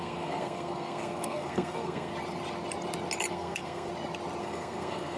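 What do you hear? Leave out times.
A fork clinking against a plate a handful of times.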